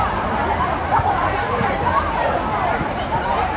Gertrudstraße, Berlin, Germany - Enjoying open air swimming
Such beautiful warm weather - 28C, sun and blue sky. Kids, and others, enjoying open air swimming pools is one of Berlin's definitive summer sounds. Regularly mentioned as a favourite. The loudspeaker announcements reverberate around the lake.
Deutschland, 16 June 2021, ~17:00